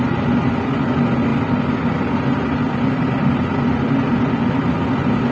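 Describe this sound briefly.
Laminar air flow cabinet's blower fan running with a steady hum and rush of air.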